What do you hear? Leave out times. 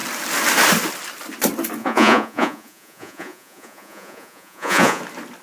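Crinkling plastic packets of soft-plastic lures tossed onto a wooden table.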